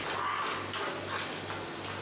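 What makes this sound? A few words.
brush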